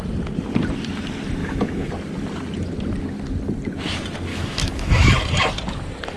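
Wind noise on the microphone over open water, a steady low buffeting with a louder burst about four and a half seconds in.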